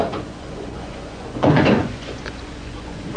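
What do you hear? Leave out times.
Pool balls being played: about seven short, sharp clicks and knocks of the balls striking one another and the cushions.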